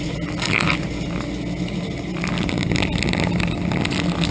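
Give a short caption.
Dishwasher rinse cycle heard from inside the tub: water jets from the spinning spray arm spatter irregularly against the racks and camera over the steady hum of the pump.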